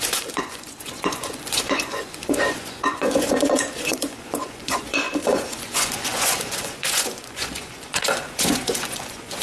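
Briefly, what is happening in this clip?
Soaked bread pudding being scraped out of a heavy bowl into a plastic-lined slow cooker and spread with a spatula: irregular scrapes, clicks and wet plops, with the plastic slow-cooker liner crinkling.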